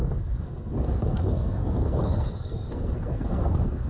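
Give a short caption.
Wind buffeting the microphone.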